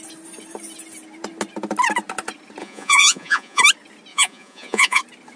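A toddler's short, high-pitched squeals, several in quick succession from about one and a half to four and a half seconds in, with faint clicks and a low steady hum beneath.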